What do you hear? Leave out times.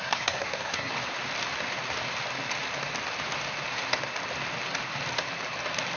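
H0-scale model passenger coaches rolling along the track: a steady rushing hiss of wheels on the rails, with scattered light clicks.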